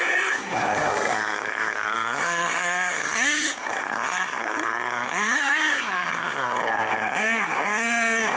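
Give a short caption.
HPI Savage nitro RC monster truck's small 3.5 cc glow engine revving up and down over and over as the throttle is blipped, its pitch climbing and falling in quick arcs with some longer stretches held high at full throttle. The engine is tuned slightly rich on the high-speed needle.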